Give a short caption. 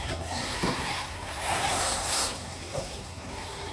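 Electric radio-controlled off-road cars running on a dirt track: motor whine rising and falling in pitch.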